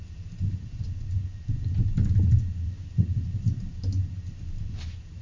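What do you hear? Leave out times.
Typing on a computer keyboard: irregular keystrokes.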